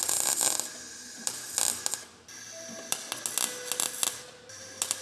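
MIG welder arc crackling and spitting in a string of short stop-start bursts with quiet gaps between, as a patch is tacked onto the thin original underbody sheet metal of a 1972 Toyota Corolla. That sheet metal is so thin that it keeps blowing through.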